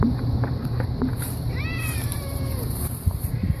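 A long-haired domestic cat, part Maine Coon, meowing: one call about halfway through that falls in pitch, followed by a fainter, shorter call near the end.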